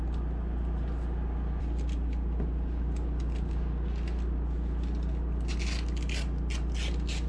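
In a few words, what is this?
machine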